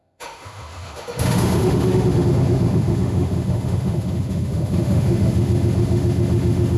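Rebuilt 6.0-litre LS V8 (LQ9) being cranked for about a second, then catching about a second in and running, with no exhaust fitted. It fires on only four cylinders, one bank's plug wires having been left unplugged.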